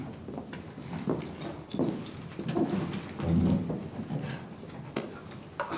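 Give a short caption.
Paper slips rustling and small knocks and footsteps of people moving around a table as ballots are written and collected, with a few dull thumps.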